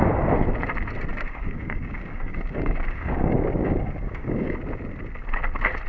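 Mountain bike descending fast on dirt and loose stone singletrack: wind rushing over the helmet camera's microphone in gusts, with tyres rolling over the trail and short clicks and rattles from the bike over the bumps.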